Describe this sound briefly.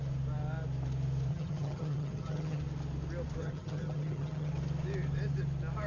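Jeep Grand Cherokee ZJ's engine running steadily at low revs as it crawls over a rocky trail, a constant low drone, with faint irregular higher sounds over it.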